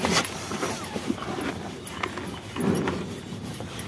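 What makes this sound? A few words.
buffalo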